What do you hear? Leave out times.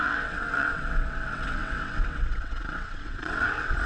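KTM 250 SX-F four-stroke single-cylinder motocross engine heard from the bike itself, revving up and down repeatedly as it is ridden hard, with wind rumble on the microphone.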